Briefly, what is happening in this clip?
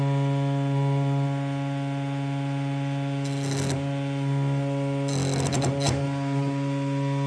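Small clicks and knocks of hands setting up at a router table.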